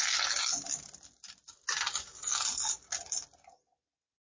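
Metal kitchen tongs clicking and scraping against a ceramic frying pan as quesadillas are lifted out, in two short spells about a second apart. The sound then cuts off suddenly.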